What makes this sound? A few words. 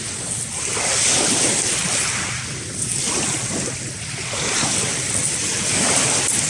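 sea waves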